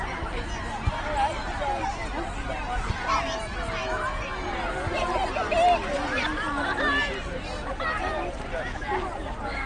Bristol, City of Bristol, UK - Last Day Of School Term.
Children in park after the last day of the summer term. Recorded on Marantz 660 with two Rode condeser mics.